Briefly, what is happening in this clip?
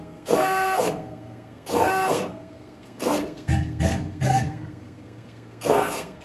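Tormach PCNC 1100 X-axis stepper motor, its coupler loosened from the ball screw, jogged in about a dozen short moves. Each move is a brief whine that rises in pitch as it starts and falls as it stops; the first few are longer, and the later ones come quicker and shorter. The motor is run by the X-axis stepper driver that has failed.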